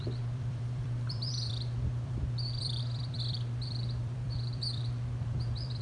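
Baby birds begging for food: short bursts of high-pitched chirping, repeated about six times, starting about a second in. A steady low hum runs underneath.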